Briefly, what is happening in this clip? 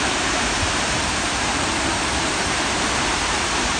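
Steady rushing noise of Tad Yuang waterfall, a tall cascade of falling water.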